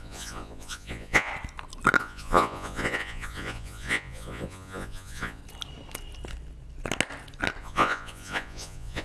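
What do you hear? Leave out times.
A piece of white slate bitten and chewed right at a clip-on microphone.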